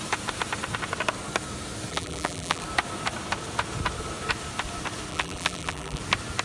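Stiff putty knife being worked under a fiberglass door's molding, cutting the glazing tape that holds the glass: a run of light, irregular clicks, quick at first, then a few a second.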